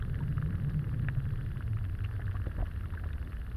Kaliningrad, Russia, underwater
another point od underwater sound exploration